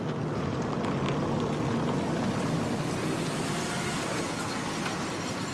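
Ford Mondeo driving slowly over cobblestones and pulling up, a steady rumble of tyres on the cobbles and engine that eases off near the end as the car stops.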